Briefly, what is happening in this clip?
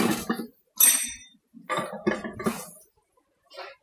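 Steel transmission gears and shaft from a loader's ZF gearbox being handled.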